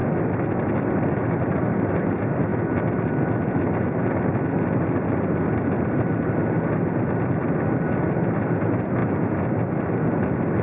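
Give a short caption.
Steady engine and airflow noise inside the cabin of a Boeing 737 moving along the ground, with the turbofans running evenly and a faint high whine.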